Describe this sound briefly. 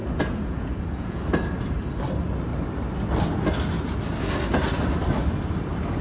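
Freight train of open gondola wagons rolling past close by.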